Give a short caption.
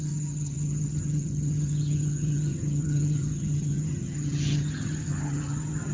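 Steady high-pitched drone of insects over a low steady hum, with a few faint clicks and rustles.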